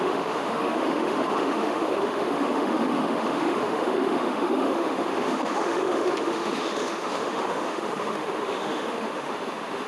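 Steady rushing outdoor background noise beside open water, easing slightly toward the end, with a single faint tick about halfway and a few short, faint chirps in the second half.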